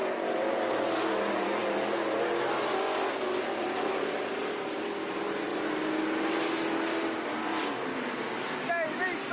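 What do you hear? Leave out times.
A pack of IMCA Northern SportMod dirt-track race cars running together at speed, their V8 engines loud and continuous, pitch rising and falling as they rev on and off the throttle.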